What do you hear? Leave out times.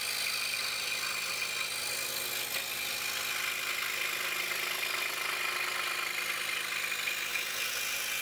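DeWalt scroll saw running steadily, its reciprocating blade cutting a wooden puzzle blank, with a steady motor hum under the hiss of the cut.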